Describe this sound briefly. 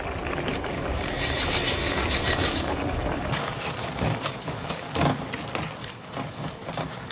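Wooden spoon stirring a simmering tomato sauce of cucuzza squash greens (tenerumi) in an aluminium pan, with the sauce bubbling and sizzling and a few sharp knocks.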